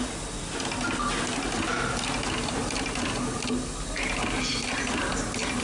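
Industrial sewing machine stitching a shoe upper: a rapid needle-and-feed clatter over a steady motor hum.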